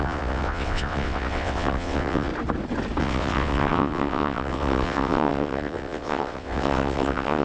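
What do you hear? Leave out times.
Enduro mountain bike descending a rough trail at speed: a steady rumble of wind on the microphone and tyres on the ground, with frequent knocks and rattles from the bike.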